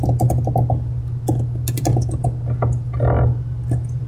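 Computer keyboard typing: quick, faint, irregular clusters of keystrokes, busiest in the first second, over a steady low hum. A short soft noise comes about three seconds in.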